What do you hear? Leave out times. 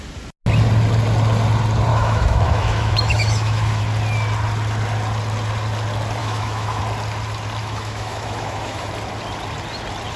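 Steady outdoor rushing noise with a low hum, slowly fading.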